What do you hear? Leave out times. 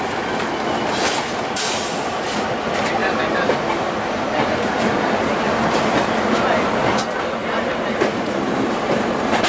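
Indian Railways passenger coach pulling out of the station, heard from its open door.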